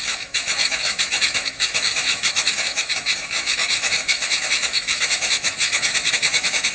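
A loud, steady rasping hiss made of rapid crackling pulses, mostly high-pitched.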